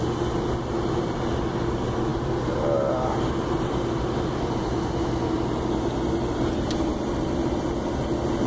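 Cab noise of a 2005 Chevrolet Silverado's 6.6-litre LLY Duramax V8 turbo-diesel cruising on the highway: a steady engine drone mixed with road noise.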